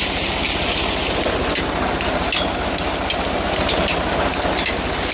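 Ford tractor engine running steadily under load, driving a tubewell pump through a long flat belt and pulley, with many scattered sharp clicks over the engine's steady low beat.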